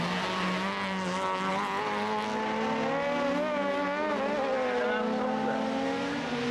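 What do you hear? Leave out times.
Several Super 1600 rallycross cars with 1.6-litre four-cylinder engines revving hard as they race, their engine notes overlapping. The pitch keeps rising and falling with throttle and gear changes.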